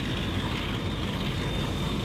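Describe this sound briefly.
Passenger carriages running on the rails: steady wheel and running-gear noise with frequent clicks from the wheels over rail joints.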